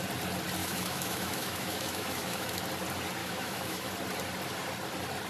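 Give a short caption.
Steady roar and low hum of a gas wok burner, with vegetables sizzling in the hot wok.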